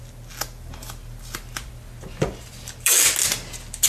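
Masking tape being handled: light crinkles and taps, then about three seconds in a loud rip as a strip is pulled and torn, followed by shorter crackles as it is pressed down.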